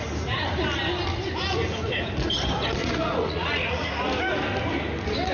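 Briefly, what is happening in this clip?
Rubber dodgeballs being thrown and smacking on a wooden gym floor.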